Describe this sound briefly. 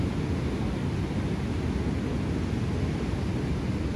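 Niagara River rapids rushing: a steady, unbroken noise of fast whitewater, heaviest in the low notes.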